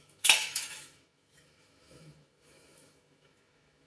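A sharp metallic clink of a spoon against kitchenware about half a second in, with a lighter clink just after, then only faint handling sounds.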